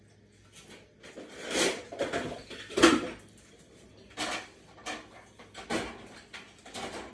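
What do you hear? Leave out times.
Kitchen clatter: dishes and cutlery being handled, knocking together in irregular clinks and thumps.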